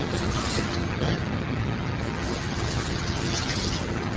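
Steady low hum and hiss of background room noise, with no distinct event.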